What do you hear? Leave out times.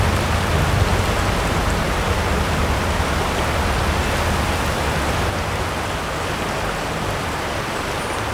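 Steady rushing of a fast, riffled trout stream running high.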